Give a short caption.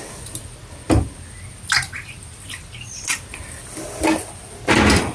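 A few scattered light knocks and clicks from hands working in an engine bay.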